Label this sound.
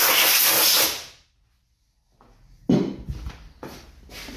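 air blow gun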